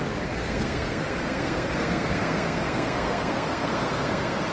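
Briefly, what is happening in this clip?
Small ocean waves breaking and washing up a flat sandy beach: a steady, even surf rush.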